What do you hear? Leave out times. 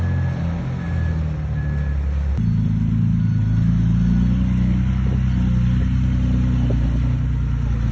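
Heavy diesel earthmoving machinery running hard.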